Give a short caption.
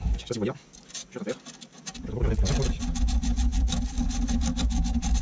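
Metal parts and hand tools handled while a mudguard stay is bolted onto a Solex 3300 moped frame: scattered clicks and knocks.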